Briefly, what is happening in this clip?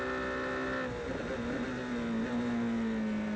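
Indy Pro 2000 race car's four-cylinder engine heard onboard at full throttle, its pitch climbing through each gear and dropping in a step at every upshift.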